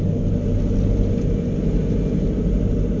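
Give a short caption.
Car engine and road noise heard from inside the cabin while driving: a steady low rumble whose engine pitch shifts a few times as the car changes speed.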